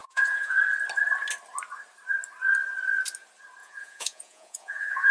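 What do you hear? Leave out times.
An unidentified animal crying in a long series of high, whining yelps that break off and start again, like a small dog in distress. Scattered sharp clicks are heard among the cries.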